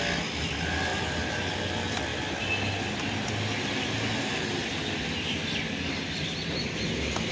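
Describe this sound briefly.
Steady street noise with traffic going by, and a few sharp clinks now and then.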